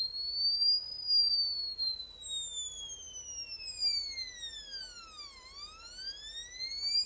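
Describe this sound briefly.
Small speaker driven by a two-stage 2N3904 BJT amplifier, playing a sine test tone swept up and down in pitch.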